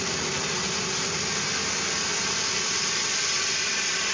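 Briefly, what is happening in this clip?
Boeing 737-800 airliner's jet turbines running on the ramp, a loud, steady high whine over a broad rumble.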